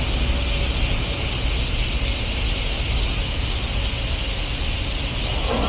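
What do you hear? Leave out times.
Insects chirping in rhythmic high-pitched pulses over a steady low rumble.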